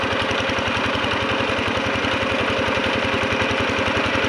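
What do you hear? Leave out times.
Two-wheel hand tractor's single-cylinder diesel engine running steadily as it pulls through the mud of a flooded rice paddy.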